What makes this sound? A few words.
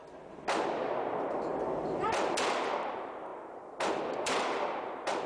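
pistol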